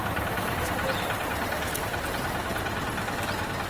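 A steady low mechanical rumble, engine-like, with a few faint clicks over it.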